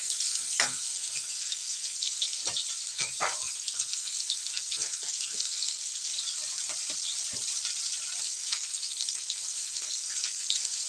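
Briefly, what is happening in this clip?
Chicken feet sizzling steadily as they fry in a hot wok.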